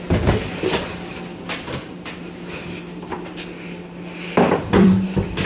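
Kitchen handling noises: a few light clicks and taps, then two sharp knocks about half a second apart, from a cupboard door and a plastic juice jug being handled at the counter. A faint steady low hum runs underneath.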